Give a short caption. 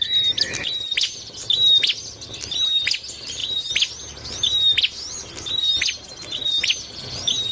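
Prenjak (tailorbird/prinia) calls played as a bird-luring recording: one short, sharp, high call repeated over and over at a steady pace, with fainter chirps behind it.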